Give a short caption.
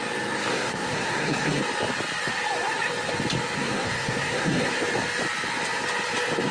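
Large log band sawmill running with a steady mechanical drone.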